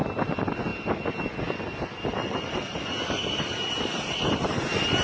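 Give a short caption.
F-35C fighter jet coming in to land on a carrier deck.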